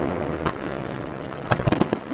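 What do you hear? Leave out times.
Luigi Di Matteo aerial fireworks display firing a continuous barrage: shells bursting one after another, with many sharp bangs over a dense, unbroken wash of noise.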